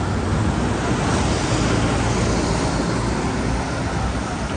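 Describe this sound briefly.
Steady road traffic: a continuous rumble of engines and tyres, with wind buffeting the microphone.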